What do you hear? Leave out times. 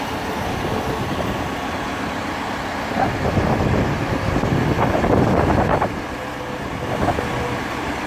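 Cat TH63 telehandler's diesel engine running, with the boom being worked on hydraulics; the sound rises in several brief surges.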